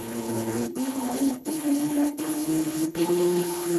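A tuba player buzzing his bare lips without the mouthpiece: about five buzzed notes with brief breaks between them, stepping upward in pitch. This lip buzz is the vibration that makes the sound of a brass instrument.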